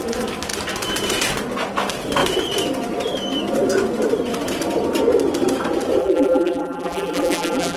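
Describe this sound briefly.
Caged fancy pigeons cooing, a run of low, repeated coos from several birds.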